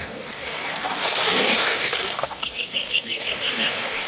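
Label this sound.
lake waves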